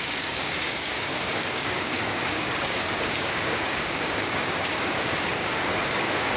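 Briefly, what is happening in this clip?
Heavy rain pouring down steadily, with runoff streaming off a roof edge.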